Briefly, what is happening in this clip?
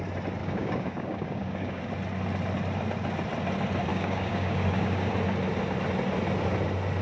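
Kubota DC-70 combine harvester at work harvesting rice: its diesel engine runs with a steady drone under the dense mechanical noise of the cutting and threshing gear.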